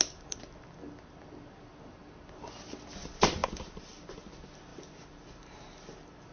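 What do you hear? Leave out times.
Handling noise of sneakers being turned over in the hands.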